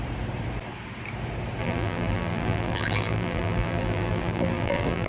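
Beet kvass dripping through a plastic funnel into a glass mason jar. A few short, sharp knocks come near the end.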